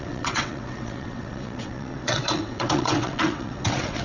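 Metal portafilter clacking against an Astoria espresso machine's group head as it is pushed up and twisted in to lock against the new rubber gasket. Two light clicks come about half a second in, then a quick run of clacks late on.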